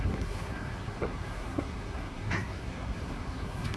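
A few short, faint bird calls, spaced about a second apart, over a steady low rumble of wind and microphone handling.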